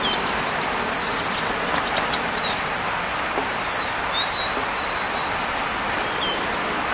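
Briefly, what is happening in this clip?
Small wild songbirds chirping and calling: many short, high chirps, with three brief buzzy trills spread through, over a steady outdoor background hiss.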